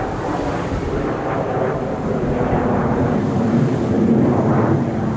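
Jet noise from Kawasaki T-4 jet trainers flying overhead, their twin turbofan engines making a steady noise that grows louder about three and a half seconds in.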